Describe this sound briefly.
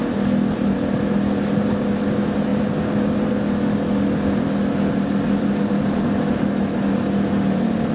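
Motorboat engine running steadily.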